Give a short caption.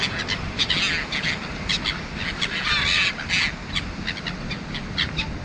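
Gulls calling over and over, many short cries overlapping, over a steady rush of surf and wind.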